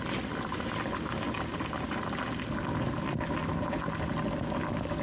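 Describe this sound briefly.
Bak kut teh broth boiling in a large stainless steel stockpot, a steady bubbling, with a few sharp knocks against the pot.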